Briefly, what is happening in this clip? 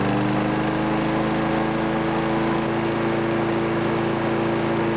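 Toro Recycler lawn mower's single-cylinder engine running at fixed throttle with its governor disconnected and diesel in the crankcase instead of oil.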